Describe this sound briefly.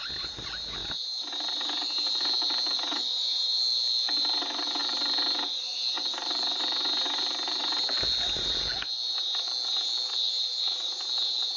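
Night insect chorus in tropical rainforest: a steady, shrill, high-pitched drone.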